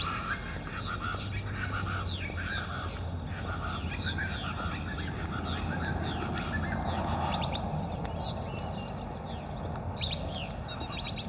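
Birds calling from the surrounding brush: a chorus of repeated squawking calls and short chirps, over a low steady rumble.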